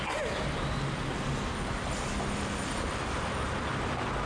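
City street traffic noise: a steady wash of passing vehicles with a low engine hum, and one short falling squeak under half a second in.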